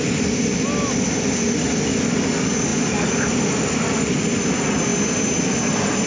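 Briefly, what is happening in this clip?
Jet engines of an aerobatic display formation flying overhead: a steady loud jet rush.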